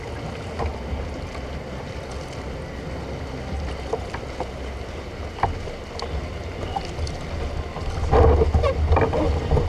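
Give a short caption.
Kayak on open water: water lapping at the hull over a low wind rumble on the microphone.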